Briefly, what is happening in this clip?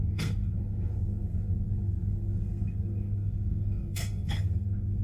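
Spoon and tableware clinking against a ceramic bowl and plate.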